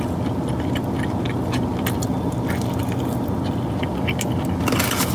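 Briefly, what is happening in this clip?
Close-up chewing of a breakfast burrito: soft mouth sounds with many small wet clicks, and a few brief noisier moments, over a steady low hum.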